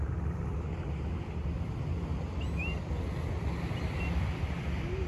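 Steady rumbling wind and surf noise, with wind buffeting the microphone and a few faint high chirps about halfway through.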